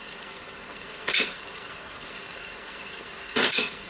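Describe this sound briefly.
Epson LQ-300+ 24-pin dot matrix printer's print head firing, printing one character at a time.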